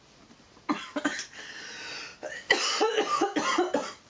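A person laughing: a few short breathy bursts about a second in, then a quick run of rapid laughing pulses in the second half.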